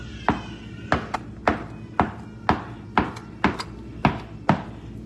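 Kitchen knife chopping hard-boiled egg on a cutting board: about ten sharp, even strikes, roughly two a second.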